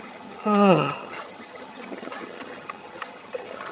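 Steady high-pitched insect trill throughout, with one short voiced call falling in pitch about half a second in.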